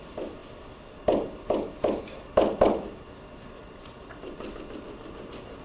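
A pen or stylus tapping against a drawing surface while a dotted line is marked out: five loud, short taps within about a second and a half early on, then fainter ticks.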